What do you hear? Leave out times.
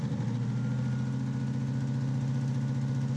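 Diesel railcar's underfloor engine running steadily, heard close up from beneath the carriage.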